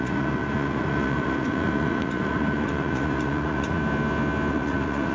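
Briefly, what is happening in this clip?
Steady cabin noise inside an Airbus A320 in flight: the constant rush of engines and airflow, with several fixed tones held unchanged.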